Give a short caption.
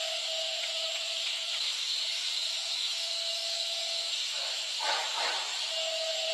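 Outdoor ambience: a steady high hiss.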